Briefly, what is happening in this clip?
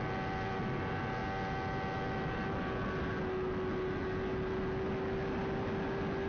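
Inline-four sportbike engine pulling steadily at high revs at highway speed, its pitch creeping slowly upward.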